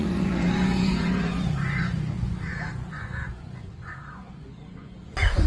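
A crow cawing about five times in quick succession over a low steady hum that fades away. Near the end a sudden louder low rumble cuts in.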